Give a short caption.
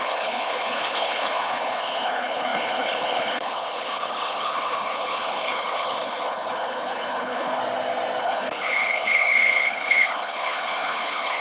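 Band saw running, its blade cutting through a pine board along curved and angled lines, with a steady motor hum underneath. The cutting noise swells louder a couple of times as the board is fed and turned.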